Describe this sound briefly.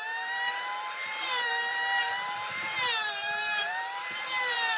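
Electric hand planer running as it shaves a glued-up wooden tabletop.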